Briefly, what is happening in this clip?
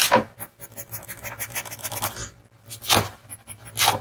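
Pencil scratching on paper in rapid short strokes as hair strands are shaded.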